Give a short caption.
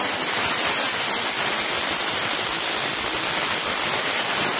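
Small high-speed rotary grinder with an abrasive disc grinding the head off a steel rivet holding the front lower ball joint of an MGF/MG TF, a steady high-pitched whine.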